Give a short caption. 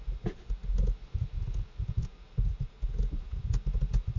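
Computer keyboard being typed on in irregular runs of keystrokes, with short pauses between runs; the key presses come through mostly as dull low thuds with faint clicks on top.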